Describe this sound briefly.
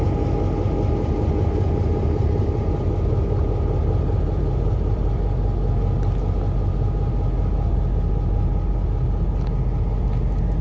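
A large engine idling steadily.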